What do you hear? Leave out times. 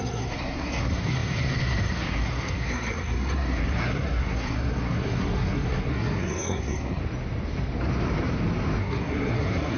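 KSRTC bus's diesel engine and road noise, heard from inside the cab beside the driver: a steady low rumble, with an engine note that rises and falls as the bus works down the winding hill road.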